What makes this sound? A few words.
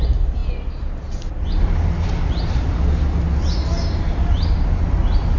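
bird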